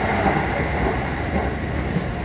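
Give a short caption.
Keiyo Line commuter train running, heard from inside the car: steady rumble and clatter of the wheels on the rails.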